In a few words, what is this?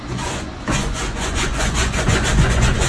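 canvas rubbing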